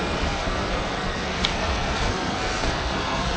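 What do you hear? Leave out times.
Ocean surf washing, with wind buffeting the microphone, and a few short knocks scattered through.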